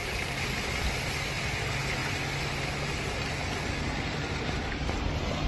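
Steady splashing and hiss of a pond fountain's water spray, over a low rumble, with one brief thump just after the start.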